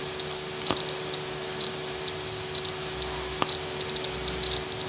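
A few faint sharp clicks of a wire harness and its small plastic plug connector being handled against an LED TV main board: one about a second in, one past halfway and one near the end, with light ticking between. A faint steady hum runs underneath.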